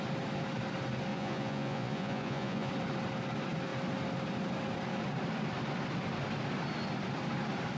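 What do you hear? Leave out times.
Steady outdoor hum of machinery and traffic noise.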